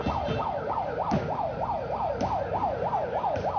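A vehicle siren in a fast yelp, its pitch rising and falling about three and a half times a second, stopping abruptly near the end. A few sharp knocks sound behind it.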